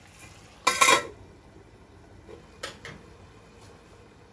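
Metal pan lid clattering onto a frying pan about a second in, ringing briefly, with a lighter clink near three seconds.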